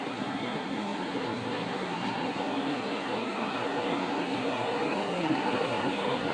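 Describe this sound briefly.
São Paulo Metro Line 1 train at the platform.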